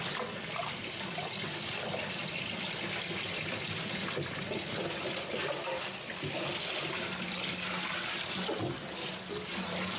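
Tap water running steadily into a sink during after-meal washing-up, with frequent clinks and knocks of dishes.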